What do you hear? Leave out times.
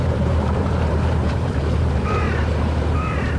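A boat engine drones steadily.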